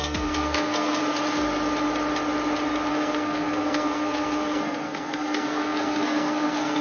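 Steady electrical hum with a held tone from an induction hob heating a stainless saucepan of broth, over the faint crackle of the broth simmering.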